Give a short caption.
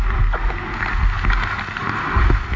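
Fire hose water jet spraying with a steady hiss, mixed with indistinct shouting voices and irregular low rumbling knocks.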